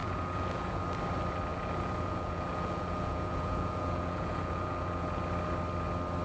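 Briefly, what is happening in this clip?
Electric motor and propeller of a Senorita radio-controlled model airplane, running with a steady whine in flight, with a few sharp clicks.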